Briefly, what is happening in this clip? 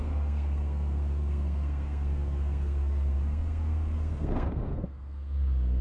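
A small car's engine heard from inside the cabin with the windows open.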